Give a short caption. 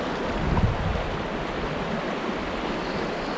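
Fast, shallow river current running steadily over rocks, with now and then a low gust of wind on the microphone.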